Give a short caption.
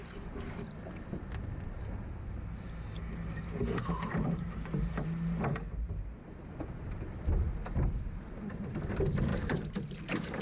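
Water splashing and dripping off a cast net as it is hauled in and shaken out over a jon boat.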